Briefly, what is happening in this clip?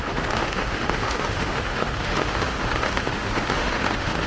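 Steady rain falling on a plastic umbrella: an even hiss made of many small, close-spaced drop hits.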